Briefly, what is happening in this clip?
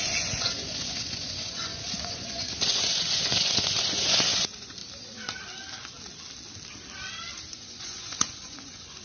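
Pieces of fish frying in hot oil in a wok, sizzling steadily, louder in a few stretches as they are stirred and turned with a metal spatula. One sharp knock late on stands out above the sizzle.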